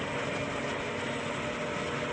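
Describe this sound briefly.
John Deere 8400i self-propelled forage harvester at work chopping corn: a steady mechanical drone of engine and chopping gear, with several held tones that drift slightly in pitch.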